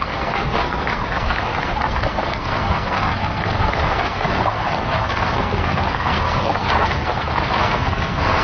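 Continuous splashing and rushing of water around a kayak on a fast-flowing, swollen muddy river, with a low wind rumble on the microphone.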